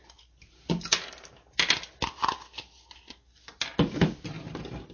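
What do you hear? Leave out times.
Wet, gooey slime being pulled out of a plastic bowl and pressed onto a table, squelching and crackling in a handful of separate sticky pops.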